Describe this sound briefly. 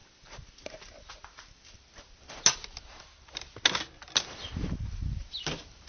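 A dog mouthing and chewing on the camera that is recording: scattered clicks, scrapes and knocks of teeth and jaws against it.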